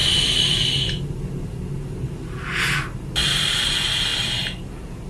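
Vape mod's atomizer coil firing with a steady sizzling hiss as a puff is drawn through it, twice: once at the start for about a second, and again from about three seconds in, with a short breath between.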